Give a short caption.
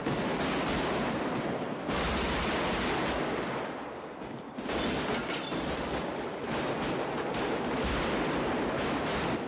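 Sustained automatic rifle fire, long dense bursts from several guns overlapping almost without a break.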